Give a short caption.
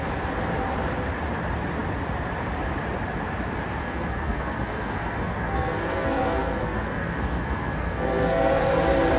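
An approaching BNSF locomotive rumbles steadily in the distance.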